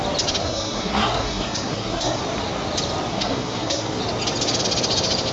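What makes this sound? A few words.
outdoor ambience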